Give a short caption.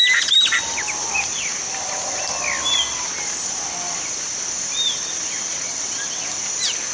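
Chopi blackbirds singing.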